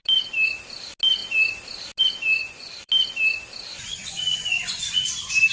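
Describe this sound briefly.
Puff-throated babbler calling, across several spliced recordings.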